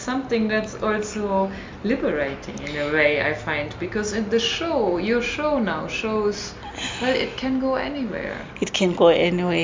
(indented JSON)
{
  "title": "NGZ back-yard, Makokoba, Bulawayo, Zimbabwe - Nonhlanhla - you got your hands you can survive…",
  "date": "2012-10-26 16:37:00",
  "description": "With nineteen, Nonhlanhla won an award in the Anglo-American Arts Exhibition. Respect and recognition brought customers to her studio; she was one of the few women being fortunate making a living of her work. And even through difficult times, she always managed to support herself and her family through her artwork.",
  "latitude": "-20.15",
  "longitude": "28.58",
  "altitude": "1351",
  "timezone": "Africa/Harare"
}